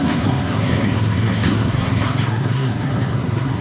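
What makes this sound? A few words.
small engine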